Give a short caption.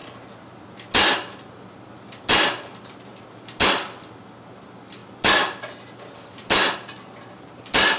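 Umarex Glock 19 Gen 3 non-blowback CO2 pistol firing .177 steel BBs, one shot at a time.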